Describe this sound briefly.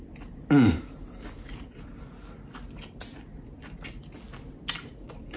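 A man chewing a mouthful of crispy fried chicken sandwich with pickles, with faint scattered wet clicks and crunches.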